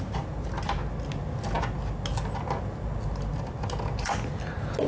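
Small curved scissors snipping the edge of a clear plastic RC car body shell: faint, irregular light clicks, with two sharper clicks about four and five seconds in.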